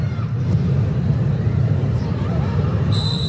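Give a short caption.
Broadcast ambience of a soccer match in a near-empty stadium: a steady low rumble with faint distant shouts from players on the pitch.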